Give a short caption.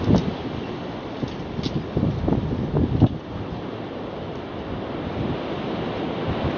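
Strong gusting wind buffeting the microphone in irregular surges, over the steady noise of an Antonov An-124's four turbofan engines as it lands.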